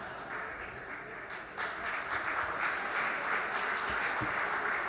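Audience applauding, swelling louder about two seconds in.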